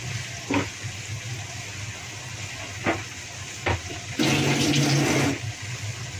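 Stingray pieces simmering in a wok, with a faint steady hiss and a few light clicks. About four seconds in, water gushes for a little over a second, like a tap running.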